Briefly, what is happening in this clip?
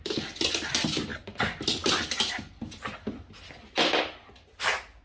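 Boston terrier playing rough with a feather duster.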